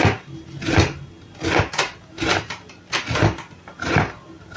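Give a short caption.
Kitchen knife cutting raw pumpkin into cubes on a plastic cutting board.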